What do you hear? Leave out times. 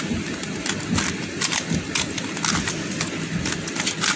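Square-1 puzzle being turned by hand.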